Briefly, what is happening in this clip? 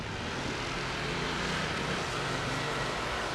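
City street traffic: cars and motor scooters passing through an intersection.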